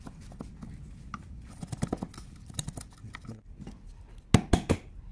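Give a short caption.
Hand chisel paring and scraping wood inside the mouth of a wooden hand plane body: sharp clicks and scrapes of the blade against the wood.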